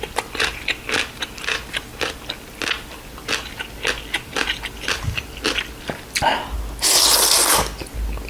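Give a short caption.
Close-miked chewing of cold udon noodles.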